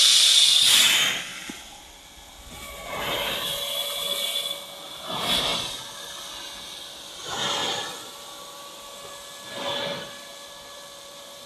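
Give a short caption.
Yüzüak Jet 50 sprinkler gun throwing a high-pressure water jet.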